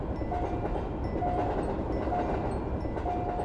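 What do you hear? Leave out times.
A train passing over a level crossing, a steady rumble of wheels on rails.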